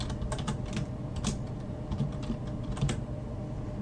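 Computer keyboard keys clicking as a name is typed: an irregular run of short key presses.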